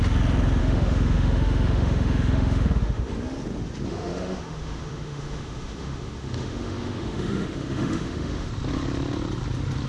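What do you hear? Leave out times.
Dirt bike engine running under throttle on a dirt trail, heard from the rider's own bike.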